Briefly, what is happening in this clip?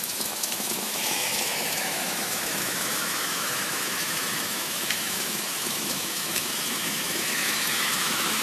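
Heavy rain pouring down.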